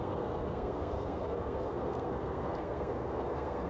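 Steady low rumble of distant city traffic, even throughout with no distinct events.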